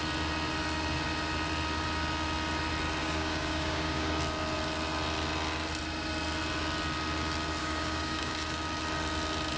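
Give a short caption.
Woodworking machine running steadily: an even, continuous machine noise with a steady high whine over a lower hum.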